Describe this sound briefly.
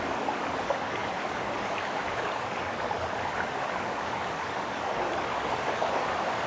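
A stream running with a steady, faint babble of flowing water.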